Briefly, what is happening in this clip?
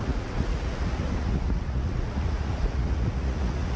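Whitewater rapids rushing and churning loudly around an inflatable raft, a steady roar heaviest in the low end, with wind buffeting the microphone.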